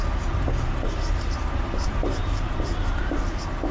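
Marker pen writing on a whiteboard: faint, scratchy strokes with short ticks as letters are drawn.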